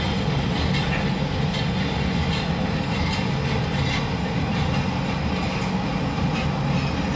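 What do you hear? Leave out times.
Freight train of covered hopper cars rolling past a grade crossing: a steady rumble of the cars with scattered clicks of wheels over the rail joints.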